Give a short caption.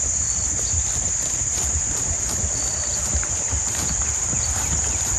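Steady high-pitched chorus of insects in the summer grass, with soft low thuds of a horse's hooves loping on turf underneath.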